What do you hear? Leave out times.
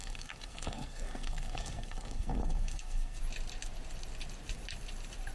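Underwater ambience: sparse, irregular clicks and crackles.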